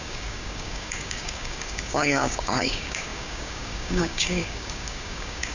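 Computer keyboard keys being typed while editing code: a quick run of key clicks about half a second in, then single clicks later.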